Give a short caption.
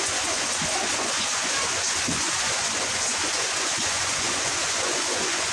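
A steady rain-like hiss, with a few light clicks and knocks as metal motorcycle engine parts are handled.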